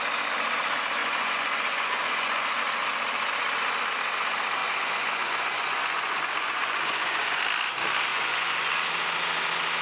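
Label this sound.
tractor engine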